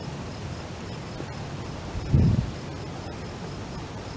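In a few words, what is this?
cricket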